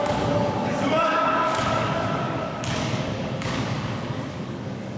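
A basketball bounced on a gym floor, a few single thuds about a second apart, with voices calling from players and spectators.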